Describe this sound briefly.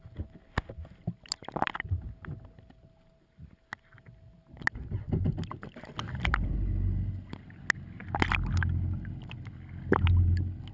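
Muffled water sound picked up by a camera held underwater in its waterproof housing: scattered clicks and knocks against the housing.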